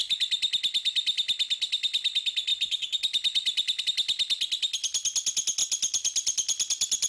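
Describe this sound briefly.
Fischer's lovebird singing its long 'ngekek' chatter: a very fast, even, high-pitched trill.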